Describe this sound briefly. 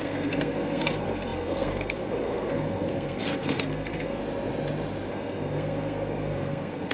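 Campervan engine running steadily at low speed, heard from inside the cab, with its low hum swelling and easing.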